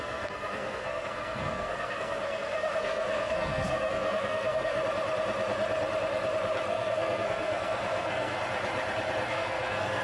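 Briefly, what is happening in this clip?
Kenwood Chef stand mixer running steadily with its K-beater, a constant motor whine, churning a thick, wet bread-pudding mixture of soaked bread and sultanas.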